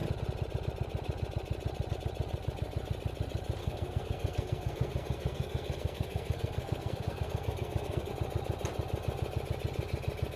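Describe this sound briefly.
Freshly overhauled Yamaha SRX motorcycle engine running with a rapid pulse.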